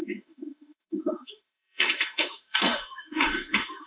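Small screwdriver clicking and scraping on the screws of a laptop screen's metal mounting brackets as they are loosened. Short dull handling sounds come first, then about five sharp clicks from about two seconds in.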